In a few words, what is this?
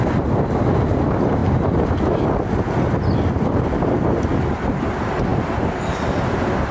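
bus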